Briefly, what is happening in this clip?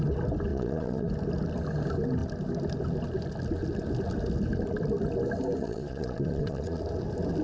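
Muffled underwater rumble picked up by a camera below the surface: air bubbling from the helmet divers' surface-fed air supply, over a steady motor drone carried through the water.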